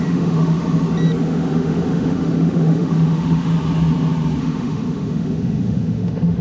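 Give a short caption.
Loud rushing of airflow around a glider's cockpit canopy at high speed through a loop.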